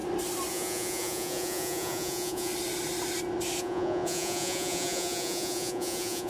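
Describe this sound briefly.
Gravity-feed air spray gun spraying enamel paint: a steady hiss of compressed air and atomised paint that breaks off briefly several times as the trigger is let go, over a steady low hum.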